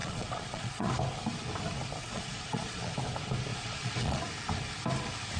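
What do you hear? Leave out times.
Wooden spoon stirring diced carrots and butternut squash in a stainless-steel saucepan. The cubes shift and knock against the pan at irregular moments over a steady sizzle of butter and onion, sweating without browning.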